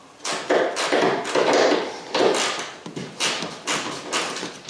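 Ratcheting box-end wrench clicking in short repeated strokes, roughly one and a half a second, as it backs off a bumper strip nut.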